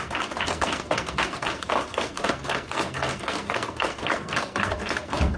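A room full of children clapping together, a steady patter of many hands with no pause.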